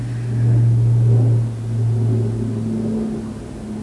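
A low rumbling hum that swells for about a second, eases, swells again more faintly and then settles.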